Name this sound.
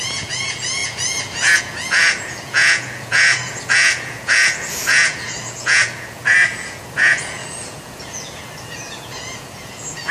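duck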